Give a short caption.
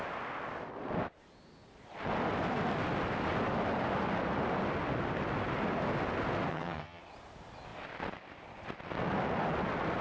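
Wind buffeting the microphone of a camera mounted on an RC plane in flight.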